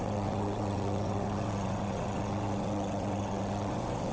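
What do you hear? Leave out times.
Craftsman walk-behind lawn mower's Briggs & Stratton Gold 150cc OHV single-cylinder engine running at a steady speed while cutting grass.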